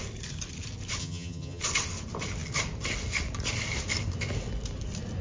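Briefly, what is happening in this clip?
Crushed cornflakes crackling and rustling as hands press a batter-coated soya chaap into them, a dense, irregular run of small crunches.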